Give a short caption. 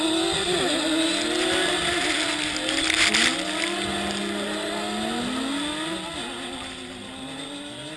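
Several ice-racing cars sliding through a snowy corner, their engines revving up and down and overlapping as they pass one after another.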